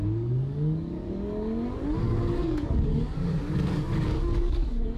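Lamborghini Murciélago V12 heard from inside the cabin, revving up hard under full acceleration and then dropping in pitch at a gear change about two seconds in. After the shift the revs hang nearly level with popping: the engine management is sensing fuel and retarding the timing, so the car goes limp in third.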